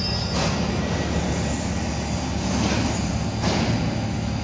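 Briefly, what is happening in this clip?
Paris Métro MP14 rubber-tyred train pulling out past the platform screen doors.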